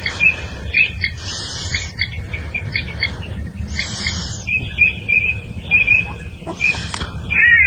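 Birds calling in runs of short, high chirping notes, busiest and loudest near the end, over a low steady rumble.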